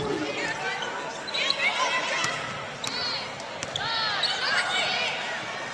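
Basketball play on a hardwood court: sneakers squeak in short bunches and the ball bounces, with voices of players and spectators in the hall.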